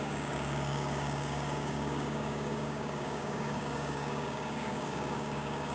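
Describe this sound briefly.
Kubota L5018VN compact tractor's diesel engine running steadily under load, pulling a rotary tiller through flooded paddy mud.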